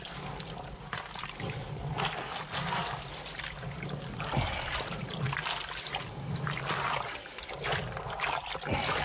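Water trickling and splashing around a plastic bucket being handled, with irregular small knocks and scrapes throughout.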